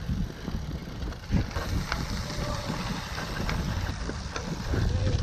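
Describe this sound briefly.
Wind noise on the microphone of a camera riding along on a moving bicycle, mixed with tyre noise on the road.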